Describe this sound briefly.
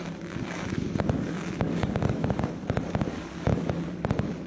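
Fireworks barrage.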